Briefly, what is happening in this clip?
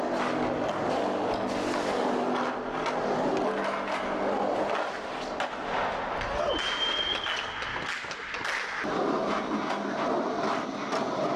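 BMX bikes riding: tyres rolling.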